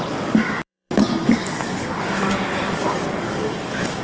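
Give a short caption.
A few sharp thuds and scuffing footsteps from a medicine-ball throwing drill, over steady outdoor background noise with faint bird chirps.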